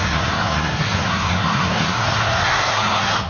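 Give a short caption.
Drag car's engine at full throttle as the car launches, with tyre smoke pouring off the rear wheels.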